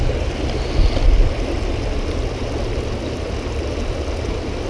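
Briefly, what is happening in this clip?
Steady rush of creek water spilling over a low concrete crossing and rocks.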